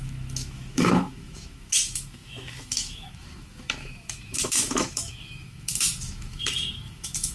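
Dried woody golden shower tree (Cassia fistula) seed pod being cracked open with pruning shears and snapped apart by hand: a series of irregular sharp cracks and clicks, the loudest about half a second in.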